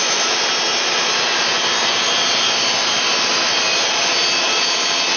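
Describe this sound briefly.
DeWalt jobsite table saw running and ripping a long 2x10 board lengthwise. The sound is steady and loud.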